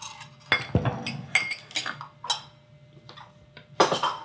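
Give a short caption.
Kitchenware clattering.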